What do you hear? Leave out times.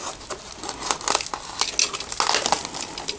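Bubble wrap and a foil-lined insulating wrap crinkling as a parcel is cut and pulled open by hand, with irregular small crackles and snaps.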